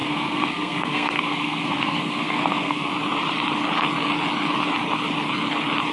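Surface noise of a Vitaphone sound-on-disc record between sounds: a steady hiss with a faint steady low hum and a few scattered clicks.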